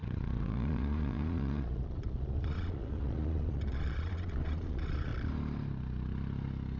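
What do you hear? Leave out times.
Kuba Alterra 350 4x4 ATV's water-cooled engine running as it is ridden, its pitch rising and falling with the throttle.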